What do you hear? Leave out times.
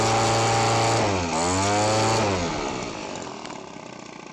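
Converted Weedeater Featherlite 15cc two-stroke trimmer engine, with a gutted muffler and welded pipe, turning a 15x6 propeller at high revs.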